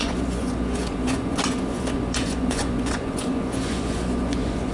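A deck of tarot cards being shuffled by hand: faint, soft card clicks at irregular intervals over a steady low hum.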